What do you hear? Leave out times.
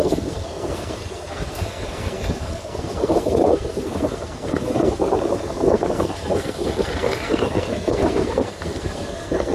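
Harbour ambience of fishing boats.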